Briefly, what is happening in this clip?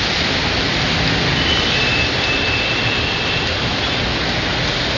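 Road traffic in the rain: a steady hiss of tyres on wet road and falling rain, with vehicles passing.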